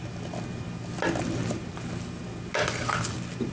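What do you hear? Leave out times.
Metal spoon scraping and knocking against a clear bowl as diced fruit is scraped out into a ceramic slow-cooker crock.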